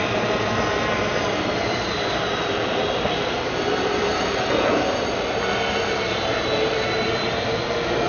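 Electric motors and propellers of small radio-controlled aircraft flying in a large hall: a steady whine with several pitches drifting up and down as the throttle changes.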